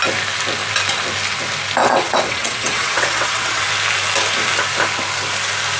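Marinated mutton and onions sizzling in hot mustard oil in a kadai as they are stirred and turned with a spatula, which knocks against the pan several times, loudest about two seconds in. The meat has just gone into the oil to be browned (kosha).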